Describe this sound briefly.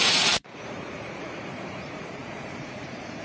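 Heavy rain pouring down as a dense, steady hiss.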